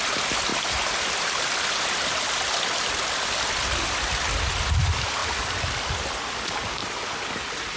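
Small woodland stream trickling over rocks, a steady rushing that fades over the last few seconds. A brief low thump comes about five seconds in, and a few sharp clicks near the end.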